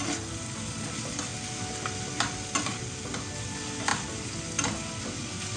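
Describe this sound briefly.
Chicken, onion and tomato sauce sizzling steadily in a non-stick frying pan while a wooden spatula and a metal spoon stir and scrape through it.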